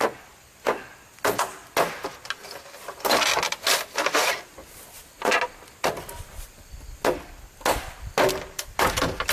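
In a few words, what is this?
wood chopping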